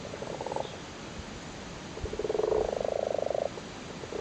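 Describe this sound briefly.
Common frogs calling in shallow water over their spawn.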